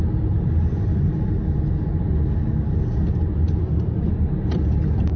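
Steady low road and tyre rumble inside a car's cabin while driving at highway speed, with a single sharp click about four and a half seconds in.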